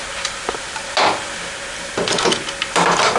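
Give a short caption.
Black plastic SOBO aquarium power head being handled and turned over in the hand.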